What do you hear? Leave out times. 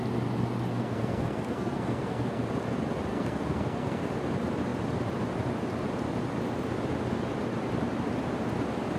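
Steady, loud rush of a waterfall and fast-flowing river water, even and unbroken.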